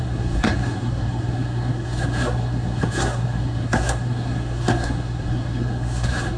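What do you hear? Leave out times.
Kitchen knife slicing a red bell pepper on a cutting board: a few sharp taps of the blade striking the board.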